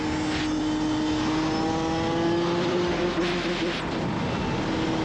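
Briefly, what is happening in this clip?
2018 Kawasaki KX100's small two-stroke single-cylinder engine running under way, its note climbing slowly.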